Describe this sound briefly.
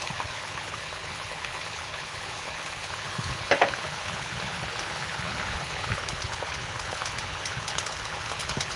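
Napa cabbage sizzling in a hot wok, a steady crackling fry, with a few sharp clicks along the way.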